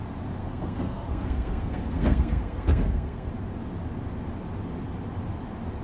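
Tokyu 8500 series electric train running, heard from inside the car: a steady low rumble of wheels and running gear. A few sharp knocks come between about a half and two and a half seconds in, the loudest near the middle.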